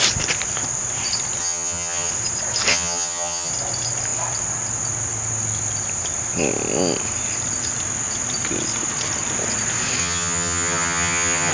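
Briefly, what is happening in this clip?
Steady high-pitched insect chorus in the background.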